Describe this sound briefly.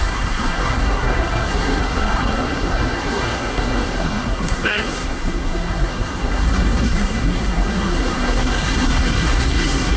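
City street traffic.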